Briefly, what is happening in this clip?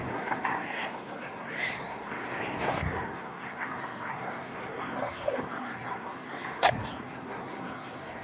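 Wildfowl calling: many short duck and goose calls overlapping throughout.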